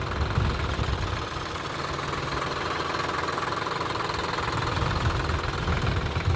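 Diesel engine of a 24-horsepower Solis mini-tractor running steadily with the bonnet open, its pulsing heard directly from the engine bay.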